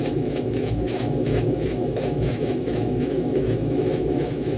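Badger-hair shaving brush working soap lather on a face: faint, rhythmic swishing strokes, about four a second.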